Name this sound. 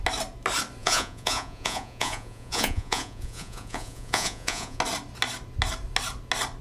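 file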